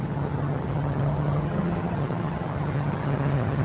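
Las Vegas Monorail train approaching along its elevated guideway: a steady low rumble with a faint hum that rises a little in pitch midway.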